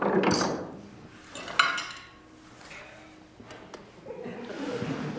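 Sparse dinner-table sounds: a soft rustling burst just under half a second in, a sharp clink of tableware about one and a half seconds in, and a low murmur rising near the end.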